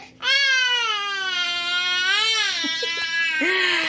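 A toddler crying: one long wail starting about half a second in and lasting over two seconds, its pitch rising and then falling, followed by a shorter voiced sound near the end.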